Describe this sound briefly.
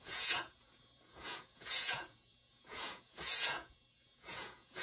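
Sharp, forceful breaths in time with two-handed kettlebell swings.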